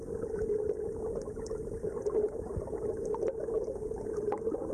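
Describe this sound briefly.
Muffled underwater sound picked up by a submerged camera.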